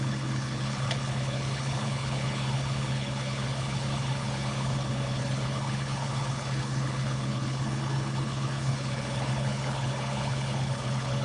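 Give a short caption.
Ford Mustang 32-valve V8 idling steadily as it warms up with the heater on full, so that trapped air can be purged from a freshly refilled cooling system.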